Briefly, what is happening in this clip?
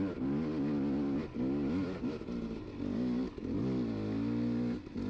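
KTM 250 dirt bike engine being ridden, its revs rising and falling continually as the throttle is worked, with short drops where the rider rolls off.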